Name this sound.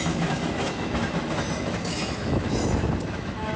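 train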